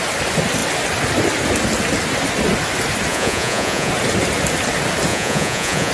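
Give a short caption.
Heavy rain falling steadily.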